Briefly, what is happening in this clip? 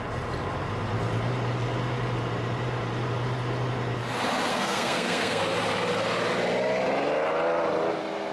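Ferrari 512TR flat-twelve and Lamborghini Countach 25th Anniversary V12 engines at full throttle in a rolling race.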